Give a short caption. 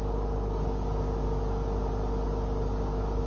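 A steady electrical hum, with a deep low drone, a constant mid-pitched tone and faint hiss, unchanging throughout; no other sounds.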